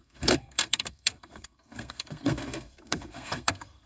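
Hard plastic centre-console trim bezel of a Ford Explorer being lifted and worked loose by hand: a series of sharp plastic clicks and knocks at irregular intervals, with light rattling between them.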